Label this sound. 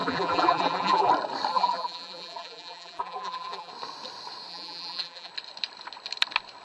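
diver bubbles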